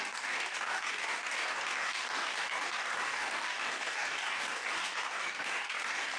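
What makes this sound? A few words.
crowd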